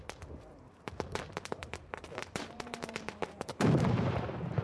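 Firework on the ground: a run of sharp, irregular crackles and pops, then a loud blast about four seconds in, followed by a continuing rush of noise as it throws out sparks.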